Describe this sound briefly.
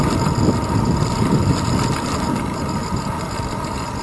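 Wind rushing over a handlebar-mounted GoPro Hero 2 on a moving bicycle, with tyre and road rumble: a loud, steady, buffeting low noise that swells and eases with no breaks.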